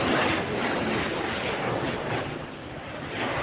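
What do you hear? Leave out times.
Aircraft flying past overhead in formation.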